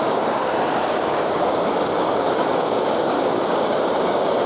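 Fast river water rushing over shallow rapids: a steady, unbroken rush.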